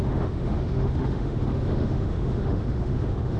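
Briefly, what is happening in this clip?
Steady wind rush on the microphone of a camera riding along on a road bicycle.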